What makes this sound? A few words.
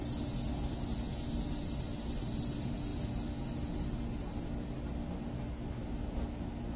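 insects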